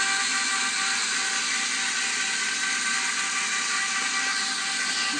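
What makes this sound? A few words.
toy robot motor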